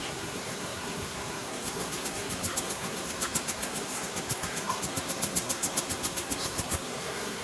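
A fine-mesh sieve being shaken to sift almond flour and powdered sugar onto macaron meringue: a fast, even run of light ticks, about six a second. The ticks start about one and a half seconds in and stop about six and a half seconds in.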